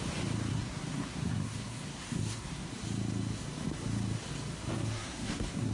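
Domestic cat purring while being stroked, a soft low purr that swells and fades with each breath, about twice a second. A couple of faint knocks come near the end as the cat gets up.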